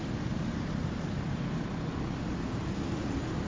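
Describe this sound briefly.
City street traffic.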